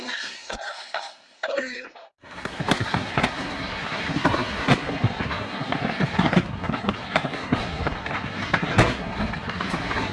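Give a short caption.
A dense, unbroken barrage of firecrackers exploding: rapid sharp cracks and bangs over a constant crackle.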